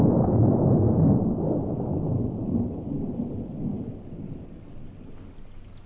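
A long rumble of thunder dies away slowly, with a rain-like hiss under it. Faint high bird chirps come in near the end.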